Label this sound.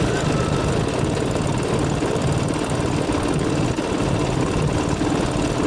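embroidery machine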